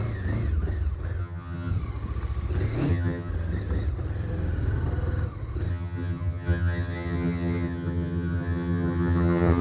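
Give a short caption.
Honda CB500 parallel-twin engine pulling away and running at low speed.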